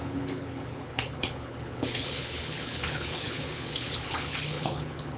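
Water running from a tap into a sink for about three seconds, starting about two seconds in and stopping abruptly, after a few light clicks.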